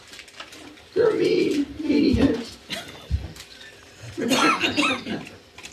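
A man's wordless vocal noises close on a microphone, mimicking a sulking child, in two short bursts, then a burst of laughter near the end.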